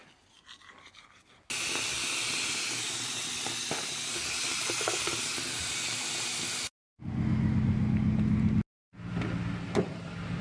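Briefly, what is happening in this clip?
Phone-microphone handling noise: loud rubbing and scraping in several abruptly cut stretches.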